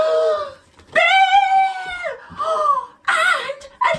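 A woman's gasp, then a long, high, drawn-out cry that falls away at the end, followed by two shorter vocal sounds: a theatrical cry of fright.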